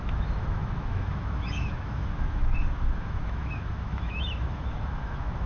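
Wind rumbling on the microphone in gusts, strongest about halfway through, with short bird chirps several times above it.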